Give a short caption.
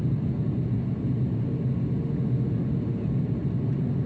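Steady low rumble of an airliner in flight, its engine noise and rushing air heard inside the passenger cabin.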